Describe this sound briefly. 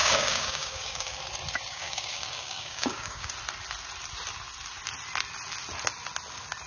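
Burger frying in the pan of a Trangia camp stove, a steady hiss of sizzling fat.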